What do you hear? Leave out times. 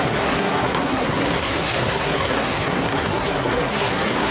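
Motorized hang glider in flight: a steady engine drone buried in a loud, unbroken rush of wind on the microphone.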